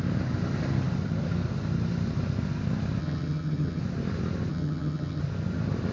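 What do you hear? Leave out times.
Trail motorcycle engines running, the pitch rising and falling with the throttle.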